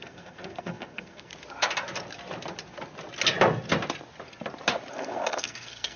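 Irregular clicking, knocking and rustling of cables and plugs being handled and pulled under a counter, with louder clattering bunches about one and a half, three and a half and five seconds in.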